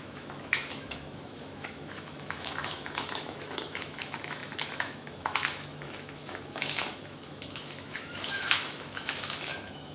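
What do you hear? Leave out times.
Baking parchment being peeled off a freshly turned-out cake, the paper crackling and crinkling in many short sharp clicks.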